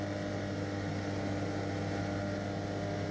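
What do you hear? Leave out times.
Arctic Cat side-by-side UTV engine running steadily at cruising speed.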